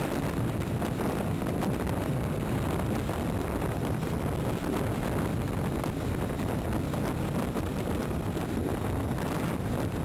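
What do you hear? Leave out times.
Wind rushing over the microphone of a camera riding on a motorcycle at track speed, mixed with the bike's engine running steadily under way; the level stays even throughout.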